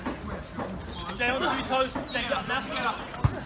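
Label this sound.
voices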